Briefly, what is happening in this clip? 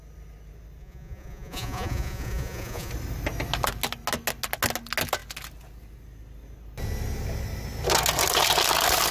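A car's engine running slowly while its tyre rolls over and crushes brittle objects, including a hollow plastic toy.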